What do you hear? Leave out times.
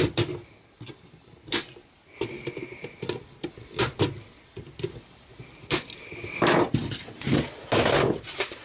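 A small blade cutting and scraping at the plastic ribs of 4-way battery holders: irregular sharp clicks and scrapes with short high squeaks, the plastic being trimmed to make space for nickel battery strapping.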